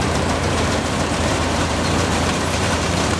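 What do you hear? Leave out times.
A John Deere combine with a 1998 MacDon 972 draper header running: a loud, steady mechanical noise with an engine hum.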